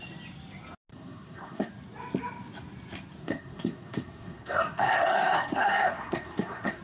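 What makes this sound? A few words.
rooster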